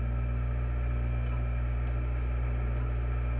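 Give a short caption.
Peugeot 208 R2 rally car's 1.6-litre four-cylinder engine idling steadily with the car standing still, heard from inside the cabin.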